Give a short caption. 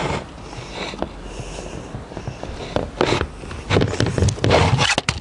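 Handling noise from a camera being picked up and repositioned by hand.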